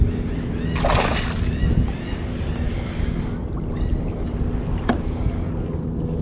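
A hooked flatfish splashing at the surface as it is reeled up to the kayak's side, with a loud burst of splashing about half a second in. A steady low hum runs underneath.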